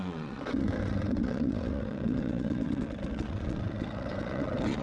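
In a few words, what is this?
dirt bike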